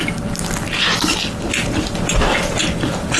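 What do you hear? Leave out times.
Close-miked eating of a small hamburger on a soft dinner-roll bun: a dense, irregular run of wet mouth clicks and smacks as it is bitten and chewed.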